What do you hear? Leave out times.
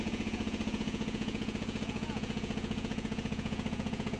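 Fishing boat's engine running steadily as the boat moves under way, a constant loud drone.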